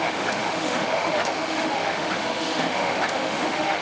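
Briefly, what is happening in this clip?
Automatic welded wire mesh machine running.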